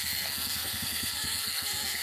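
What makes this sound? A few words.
scooter engine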